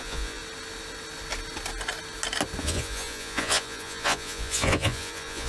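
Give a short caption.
A wood lathe runs with a steady motor hum.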